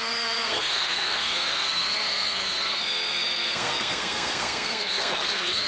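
X550 quadcopter's brushless motors and propellers whining in flight, several high tones wavering up and down together as the motor speeds change with throttle, wobbling quickly for a moment near the end.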